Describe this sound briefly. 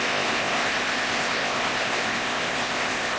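Heavy rain falling steadily in a loud, even hiss.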